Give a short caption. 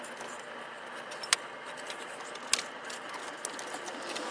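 Steel fixture pieces and tools clinking and rattling as they are handled and fitted on a bottle-jack ball-joint press frame. Irregular clinks.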